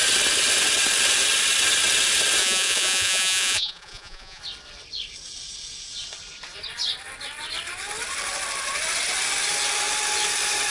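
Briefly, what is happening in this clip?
Electric drive motors and gearbox of a homemade RC tractor whining and rattling as it drives over loose dirt pulling a tined plow, the whine rising and falling in pitch. The sound stops abruptly a few times and comes back.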